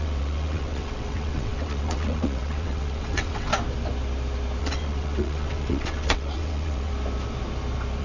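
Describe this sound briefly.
A generator running with a steady low drone, with a few light clicks and knocks over it.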